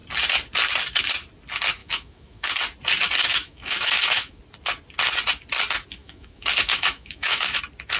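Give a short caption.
Plastic speedcubing puzzle being turned fast.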